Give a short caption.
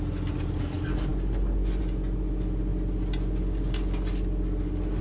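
Excavator's diesel engine running at a steady speed.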